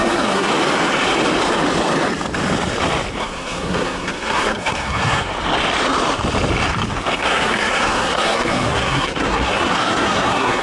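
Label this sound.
skis on snow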